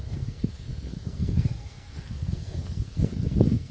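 Dairy cows crowding right up against the phone at a wire fence, heard as a low, uneven rumble of their breathing and movement close to the microphone.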